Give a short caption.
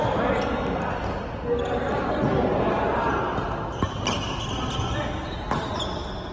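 Badminton racket strikes on a shuttlecock: sharp pops repeated at irregular intervals, over a steady babble of voices in a large, echoing sports hall.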